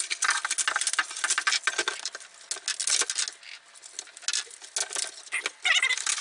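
Utility knife cutting through stiff PLA filament strands, giving rapid, irregular snaps and clicks as the plastic strands break loose and rattle against each other.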